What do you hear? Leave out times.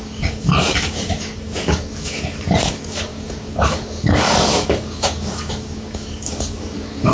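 Grey Mangalitsa pig grunting now and then while eating feed pellets off the ground, with short crunching clicks between the grunts.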